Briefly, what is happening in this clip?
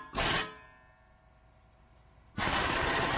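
Air impact wrench hammering on the rust-seized 16 mm nut of an exhaust clamp, which comes loose.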